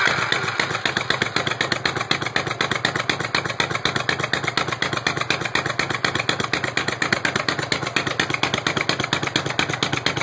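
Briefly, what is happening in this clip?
2001 Suzuki Savage's single-cylinder engine running at one steady, raised speed with an even firing beat. The engine sits as if the throttle were half open and does not respond to the throttle.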